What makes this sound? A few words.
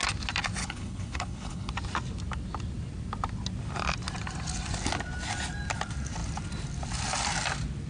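toy fire truck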